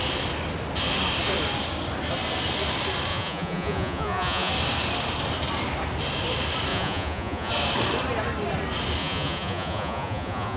Phra Borom Maha Ratchawang, Phra Nakhon, Bangkok, Thailand - drone log 09/03/2013 b
Than Thien Pier
(zoom h2, build in mic)
9 March 2013, ~16:00